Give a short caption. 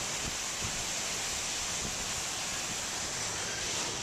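Hurricane wind and driving heavy rain, a loud steady rushing with gusts buffeting the microphone.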